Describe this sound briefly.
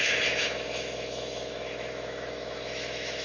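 Airbrush spraying paint in short hissing bursts over the steady hum of a small air compressor motor running.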